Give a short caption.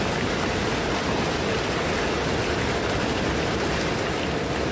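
Heavy rain falling steadily on foliage and hard surfaces, with water pouring off a roof edge.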